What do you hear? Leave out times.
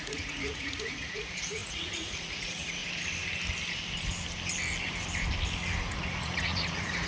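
Greater coucal calling.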